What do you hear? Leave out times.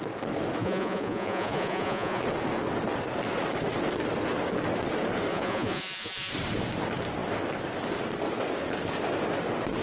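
Consumer fireworks and firecrackers going off all over a city: many overlapping distant bangs and crackles merge into a continuous din, with sharper single bangs throughout and several brief hisses.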